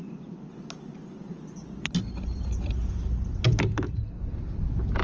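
Wind rumbling on the microphone, growing louder about two seconds in. Over it come a few sharp knocks and clatters from a person shifting about on a plastic fishing kayak.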